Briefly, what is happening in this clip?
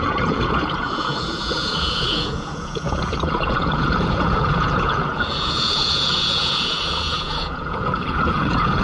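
A scuba diver breathing through a regulator underwater.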